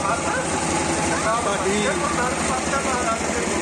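A diesel generator running steadily with a fast, even beat, with several people's voices talking over it.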